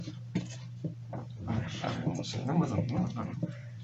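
Folded paper slips rustling and scraping as a hand rummages in a small cardboard box, under quiet talk.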